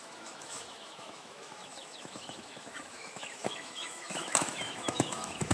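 Horse's hooves landing after a jump and then cantering on sand footing: a quiet start, then from about four seconds in a quick run of sharp hoofbeats that grows louder.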